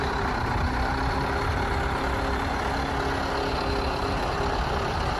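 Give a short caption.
Scania R560 truck's V8 diesel running steadily at idle to drive the loader crane's hydraulics while the boom is raised and telescoped out.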